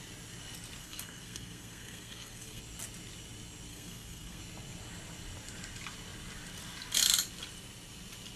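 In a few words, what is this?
toy roller coaster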